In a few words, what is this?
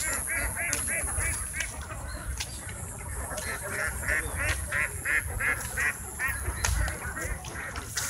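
animal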